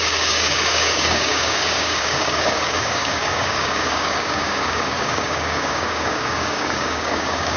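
Okra pieces and spiced onion-tomato masala sizzling in a hot kadai as they are stirred together with a wooden spatula. It is a steady hiss over a low, even hum, with a few faint ticks.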